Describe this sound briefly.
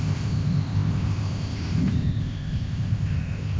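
Kawasaki Brute Force 750 ATV's V-twin engine running as it drives around, its pitch rising and falling with the throttle.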